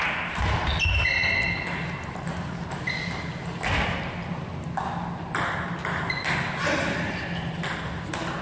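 Table tennis balls clicking off tables and bats: scattered single ticks at uneven intervals, some with a short ringing ping, the loudest about a second in.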